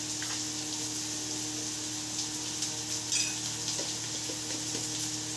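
Steady sizzle of food frying in hot oil in a kadhai, with a few faint clinks of a steel spoon in a small steel bowl.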